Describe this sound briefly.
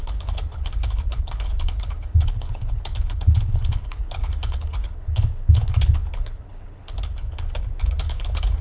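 Typing on a computer keyboard: a fast, continuous run of key clicks, broken by a couple of short pauses.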